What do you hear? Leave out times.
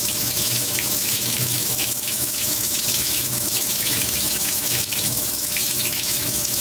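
Water spraying from a handheld shower head onto hair and splashing into a bathtub as the hair is rinsed.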